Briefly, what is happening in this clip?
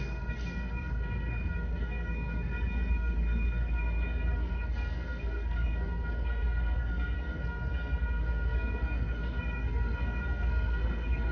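Grade-crossing warning bells ringing steadily over the low rumble of an approaching BNSF freight train's diesel locomotives.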